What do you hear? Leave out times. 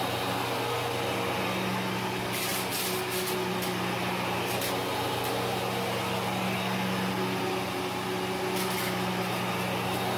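Kenmore upright vacuum cleaner running steadily on carpet, with scattered sharp crackles and clicks as debris is sucked up through the nozzle.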